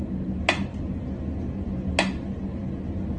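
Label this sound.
metronome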